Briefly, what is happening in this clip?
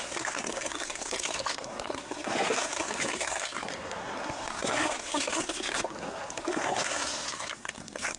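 Hands crumbling lumps of dry, dusty reused cement into water in a basin.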